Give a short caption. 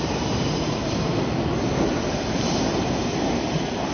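ATM 900-series Meneghino metro train accelerating away from a station.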